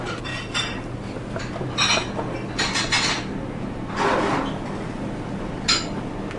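Small clinks and knocks of crockery and cutlery on a table, a handful of separate light strikes, with a soft rustle about four and a half seconds in, over a low steady hum.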